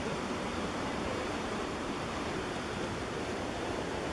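Buttermilk Falls' cascade of white water rushing over rock, a loud, steady, unbroken wash of water noise.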